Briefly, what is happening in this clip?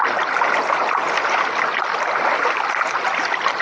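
Tidal river water lapping, gurgling and splashing against a kayak, with irregular sharp splashes and clicks.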